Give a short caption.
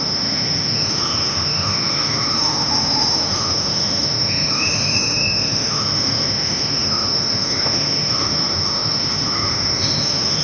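A steady, high-pitched insect chorus droning without a break.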